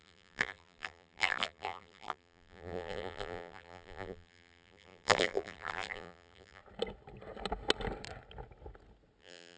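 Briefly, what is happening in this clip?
Small waves slapping and sloshing at the shoreline in irregular splashes, with many sharp knocks and clicks scattered through.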